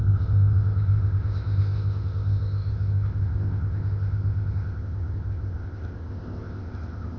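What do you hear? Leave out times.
A vehicle engine running loud and low as it drives along a rough dirt track, heard from on board.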